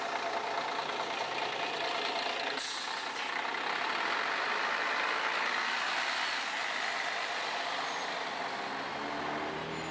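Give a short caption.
Diesel city bus running.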